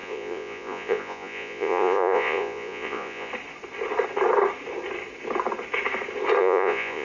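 Pleural friction rub heard through a stethoscope: a scratchy, crackling rubbing noise that swells with the breaths in four louder bursts about two seconds apart. It is the sign of inflamed pleural layers, roughened by fibrin deposits, rubbing against each other.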